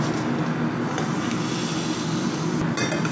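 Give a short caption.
Kitchenware being handled: clinks and knocks of a glass measuring jug and metal cups against each other and the counter.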